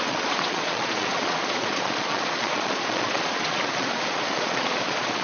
Mountain River
Noise of a small river in the mountains. Please write in the comments where you used this sound. Thanks!
creek, current, field-recording, flow, nature, river, stones, stream, water, waterfall